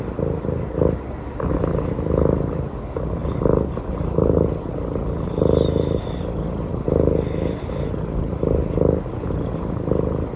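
Brown tabby cat purring close up, the purr swelling and easing with each breath.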